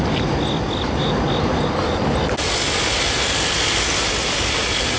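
An insect chirping in short, regular high-pitched pulses, about three a second, over quiet outdoor ambience. About halfway through it cuts off abruptly and gives way to a steady hiss of outdoor noise.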